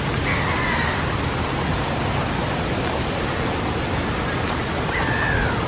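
Bird calls over a steady outdoor hiss: two drawn-out calls that fall in pitch, one about half a second in and one near the end.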